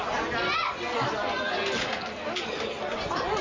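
Spectators chatting, several voices overlapping with no pause.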